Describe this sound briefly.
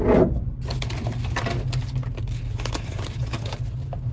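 Metal clicks and clunks from a 1954 Chevrolet 3100 pickup's cab door and latch as the door is opened.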